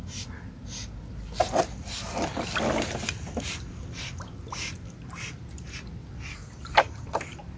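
Miniature schnauzer swimming close by, snorting and breathing hard through its nose, with a cluster of rougher snorts about two to three seconds in. Short splashes and a sharp click about seven seconds in sound over a steady low rumble.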